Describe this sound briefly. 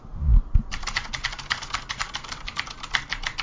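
Typing on a computer keyboard.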